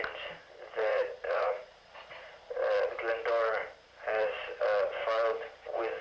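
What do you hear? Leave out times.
Speech heard over a telephone line, thin and tinny with no low end.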